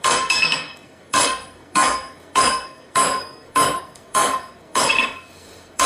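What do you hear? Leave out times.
Hand hammer forging red-hot rebar on a steel anvil.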